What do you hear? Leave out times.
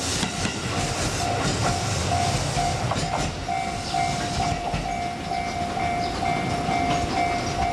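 Japanese level-crossing warning bell ringing in an even, repeating ding.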